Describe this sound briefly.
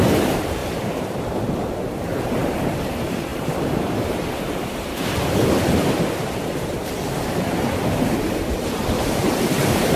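Ocean surf breaking below a cliff, with wind buffeting the microphone.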